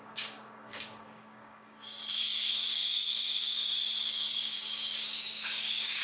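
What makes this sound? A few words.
airbrush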